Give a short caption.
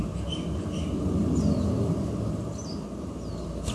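Small birds chirping in short, high, falling notes.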